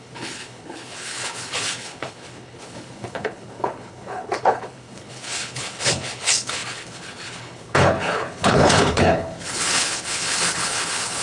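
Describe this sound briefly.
Washing up at a stainless-steel kitchen sink: a few knocks of dishes.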